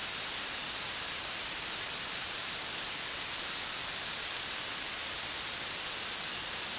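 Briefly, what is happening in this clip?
Steady, loud hiss of a 7-tonne-class liquid-propellant rocket engine.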